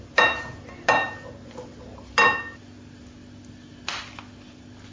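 A spoon knocks three times against a ceramic bowl, each sharp knock leaving the bowl ringing briefly, followed by a lighter knock about four seconds in.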